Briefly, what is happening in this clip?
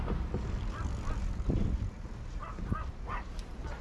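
Gusts of wind buffeting the microphone, in two long rushes.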